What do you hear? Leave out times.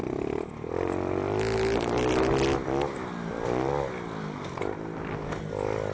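Small four-stroke pit bike engine with an FMF exhaust pipe, ridden hard: the revs climb on each straight and drop off into the corners several times over, with wind buffeting and rattle on the helmet-mounted camera.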